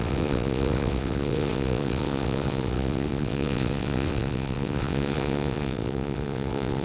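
Jet airliner flying low overhead: steady jet engine noise with a faint held whine.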